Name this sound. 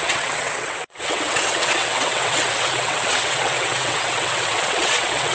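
stream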